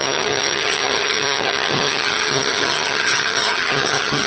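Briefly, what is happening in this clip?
DeWalt DCV501HB 20V cordless handheld vacuum running steadily, drawing air through its hose and extension wand: an even rushing hiss over a constant motor tone, with a few faint ticks now and then.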